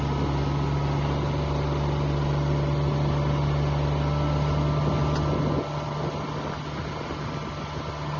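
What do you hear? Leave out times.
Engine of a small wheeled manure scraper running steadily while it pushes slurry along a concrete alley.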